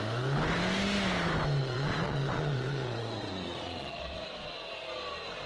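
Old Mercedes Vito van's diesel engine revved by hand at the throttle linkage: the revs climb sharply to a peak about half a second in with a rush of hiss, dip, rise again briefly, then fall back to a steady idle.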